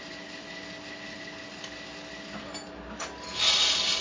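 ROEST sample coffee roaster running with a steady hum. Near the end comes a louder hiss and rattle lasting about a second, from the coffee beans moving through the machine.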